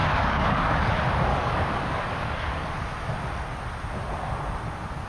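Rustling noise with a low, uneven buffeting of wind, fading gradually over a few seconds.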